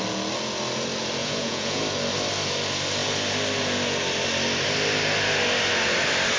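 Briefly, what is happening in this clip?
Multi-engine modified pulling tractor with supercharged engines running at full throttle under load down the track.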